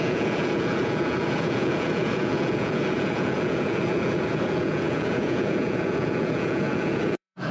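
Propane jet burner under a large aluminium boil pot, burning with a steady, loud rush of gas and flame while the water heats. The sound breaks off for a moment near the end.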